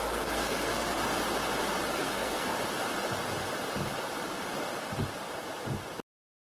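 Shallow river water rushing over rocks, a steady hiss that fades out gradually and cuts to silence about six seconds in. A few soft low thumps come near the end.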